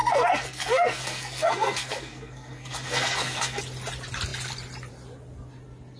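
A dog gives three short high-pitched yips in the first two seconds, then splashes water about in a paddling pool for a second or two.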